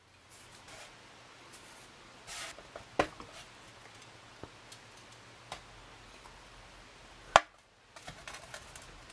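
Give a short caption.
Hands breaking and crumbling a dense, dry, bloomed WWII British emergency ration chocolate bar over a stainless steel tray and into a glass: soft crumbling with a few sharp clicks.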